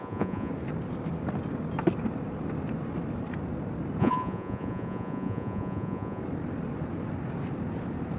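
Steady low rumble of rig deck machinery, with a few clicks and knocks from handling a self-contained breathing apparatus case and harness; the loudest is a sharp click about four seconds in.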